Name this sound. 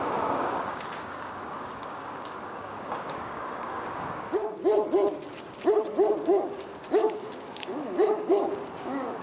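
dog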